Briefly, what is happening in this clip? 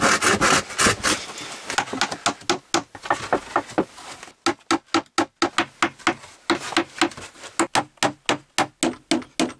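Hand saw cutting wooden boards.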